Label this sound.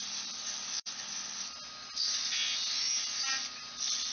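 sandpaper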